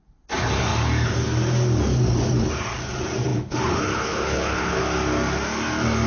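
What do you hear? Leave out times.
Handheld reciprocating body saw running and cutting through a car's sheet-metal fender.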